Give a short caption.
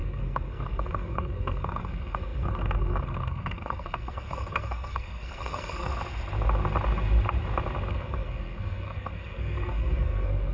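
Wind rushing over a camera microphone mounted on a hang glider in flight.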